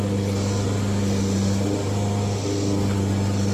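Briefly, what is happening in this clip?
A steady, low mechanical hum that holds level throughout, with no hammer blows.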